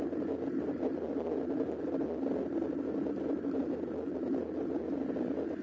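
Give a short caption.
Steady wind and road noise on a bicycle-mounted camera as the bike rolls along an asphalt road, heavy and low in pitch.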